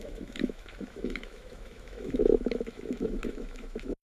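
Muffled underwater water noise heard through a GoPro's waterproof housing: an uneven rumbling with a few faint clicks, cutting off suddenly about four seconds in.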